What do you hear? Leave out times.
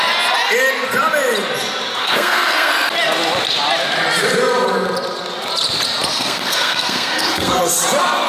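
Basketball game in a crowded gym: many voices shouting and talking, echoing in the hall, with the ball bouncing on the court.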